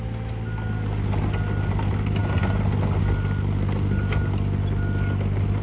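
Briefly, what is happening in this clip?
Komatsu PC30 mini excavator's diesel engine running.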